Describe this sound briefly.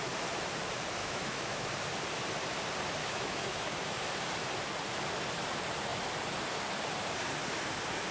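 Whitewater pouring over a rocky drop in a river rapid: a loud, steady rush of falling and churning water.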